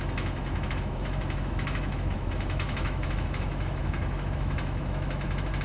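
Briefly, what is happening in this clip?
Interior sound of a Scania K310UB city bus: its rear-mounted 9-litre five-cylinder diesel runs with a steady low drone. Many light rattles and clicks from the cabin fittings run over it.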